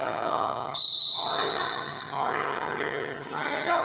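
Indoor youth basketball game: several voices of spectators and players calling out at once, echoing in the gym, with a basketball bouncing. About a second in, a thin high tone is held for just over a second.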